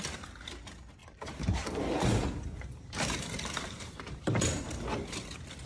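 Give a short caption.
A glass-paned back door being unlatched and opened: a run of clicks and rattles from the latch and frame.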